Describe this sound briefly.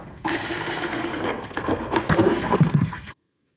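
Black plastic flower buckets being scrubbed out with a hand brush: brush scraping and water sloshing.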